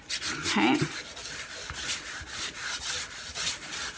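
A hand smearing wet craft paint across cardboard in repeated back-and-forth strokes, with a faint rubbing scrape at each stroke.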